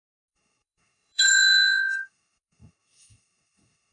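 A single bright bell-like ding about one and a half seconds in, a high chime with a few ringing tones that fades out within about a second.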